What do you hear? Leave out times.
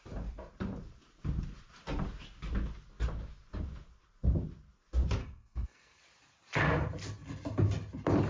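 Wooden knocks, thuds and clatter of pine boards being handled and fastened together on a wooden floor. They come in irregular clusters.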